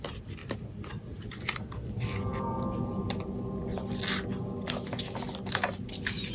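Aluminium foil wrapped around a sandwich crinkling in quick, irregular clicks as it is handled and peeled back for eating.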